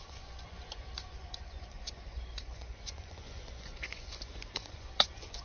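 Dry grass stubble rustling as it is poked through in ditch-edge mud while hunting for snails, with scattered light clicks. Two sharper clicks come near the end: the 'khatkhat' knock that tells a snail shell is there.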